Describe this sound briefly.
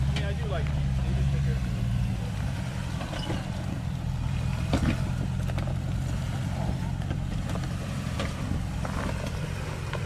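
Off-road truck engine running low and steady as it crawls up a steep climb of loose rock. A few sharp clicks of tyres on rock come later on.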